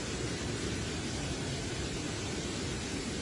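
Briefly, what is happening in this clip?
Large waterfall rushing steadily: a dense, even noise of falling water and spray.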